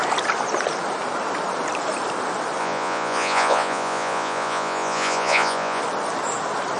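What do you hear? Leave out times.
Beach ambience.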